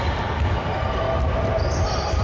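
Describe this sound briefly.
Basketball dribbled on a hardwood gym court: repeated low thuds in a large hall.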